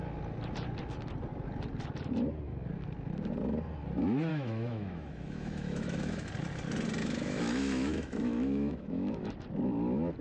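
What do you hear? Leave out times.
Enduro dirt bike engine heard from on the bike, revving up and down as the throttle opens and closes.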